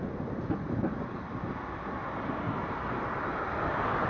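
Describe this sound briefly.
Passing traffic on a wet road.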